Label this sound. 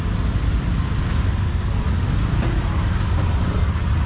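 engine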